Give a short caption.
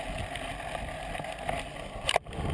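Mountain bike riding fast over a dirt and leaf-covered singletrack, heard through a camera mounted on the bike: a steady rumble and rattle from the tyres and frame.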